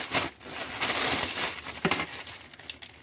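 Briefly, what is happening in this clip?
Plastic courier mailing bag crinkling and rustling in irregular bursts as it is handled and opened, with occasional sharp crackles.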